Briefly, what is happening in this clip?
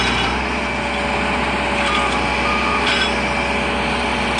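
Rail-mounted track maintenance machine with a hydraulic workhead working close by: its engine runs under a steady wavering whine, with repeated metallic knocks and clacks.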